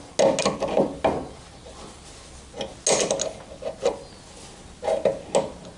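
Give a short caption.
Spanner working the bolts that hold the hydraulic pump on a Hanomag R16 tractor's engine.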